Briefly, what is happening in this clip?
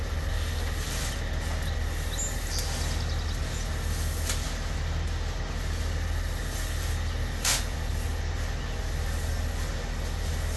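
A steady low rumble, with a few faint clicks and rustles from hands stirring dry grain feed in a plastic tub.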